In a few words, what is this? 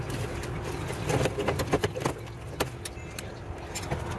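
handling parts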